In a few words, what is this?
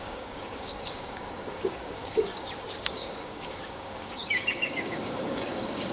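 birds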